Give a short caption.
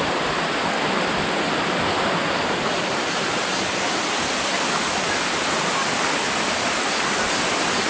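Rushing water of a shallow, rocky mountain stream flowing over stones, a steady, even rush.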